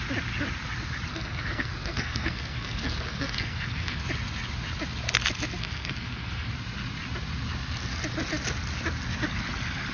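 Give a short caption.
A flock of ducks quacking in short, scattered calls over a steady low background rumble.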